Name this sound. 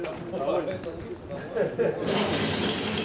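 air hiss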